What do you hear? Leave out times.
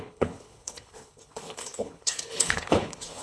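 Cookie dough full of chocolate chunks being worked by hand in a mixing bowl: irregular soft thumps and knocks.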